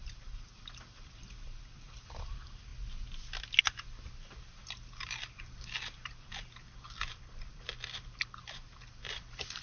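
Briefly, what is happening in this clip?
Someone chewing a crunchy snack close to the microphone.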